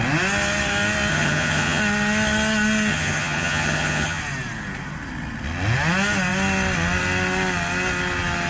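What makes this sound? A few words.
chainsaw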